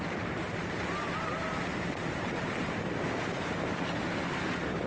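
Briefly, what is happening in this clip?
Steady rush of wind on the microphone and sea water moving past a boat, with a low, steady hum underneath from the boat's engine.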